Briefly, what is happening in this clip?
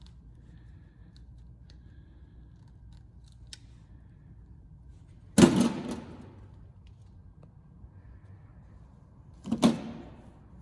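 A hand crimping tool and butt connectors handled with small clicks, and three sharp metallic clacks with a brief ring.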